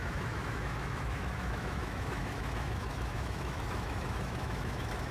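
Vintage John Deere tractor's two-cylinder engine running at a low, steady rumble as the tractor drives past.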